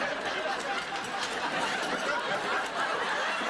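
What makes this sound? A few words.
audience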